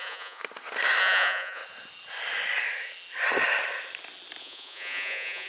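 A person breathing close to the microphone: a run of audible breaths about a second apart, the loudest a little over half a second in.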